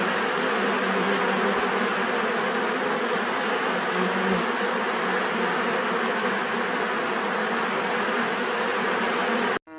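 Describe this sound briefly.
Many honey bees buzzing together in a dense, even drone.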